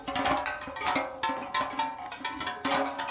Bolton Hill, Baltimore, MD, USA - Cans
Strapping together aluminum cans on wooden dowels to dry.